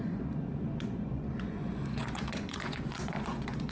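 Foil snack bag crinkling as it is handled: one sharp crackle about a second in, then a quick flurry of crinkles from about two seconds in.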